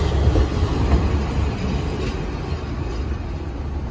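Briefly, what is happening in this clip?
KiHa 40 diesel railcar rolling slowly along the platform and coming to a stop, its wheels and running gear rumbling, the noise dropping off steadily as it slows.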